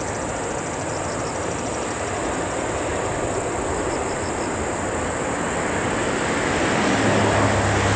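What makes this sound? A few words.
insects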